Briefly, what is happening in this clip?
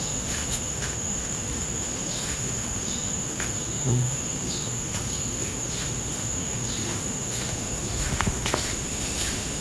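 Insects trilling in a steady high tone, with scattered light footsteps on ash-dusted pavement.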